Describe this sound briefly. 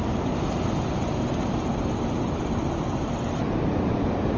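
Low rumble of police patrol cars driving slowly past, mixed with wind buffeting the microphone.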